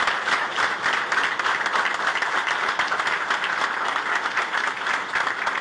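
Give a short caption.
Audience applauding.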